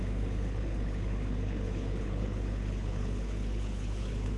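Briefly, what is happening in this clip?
New Holland mini excavator's diesel engine running steadily under hydraulic load while the bucket digs mud and sticks out of a beaver dam. A few brief knocks and cracks come through over it.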